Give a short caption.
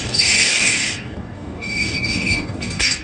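Steady murmur of a large outdoor crowd.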